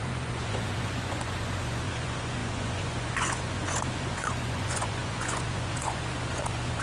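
Crisp crunching as a raw leafy vegetable stalk is bitten and chewed, about two crunches a second, starting about three seconds in. Under it runs the steady rush of a small waterfall.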